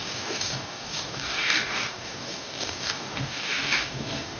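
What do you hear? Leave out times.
Bore snake cleaning rope being pulled through an AR-15 rifle barrel: rough rubbing swishes with scattered light clicks and taps.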